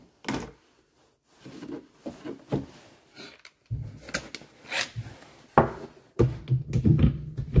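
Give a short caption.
Tools and metal engine parts knocked and handled while a Malaguti scooter engine is taken apart: a run of separate knocks and clatters.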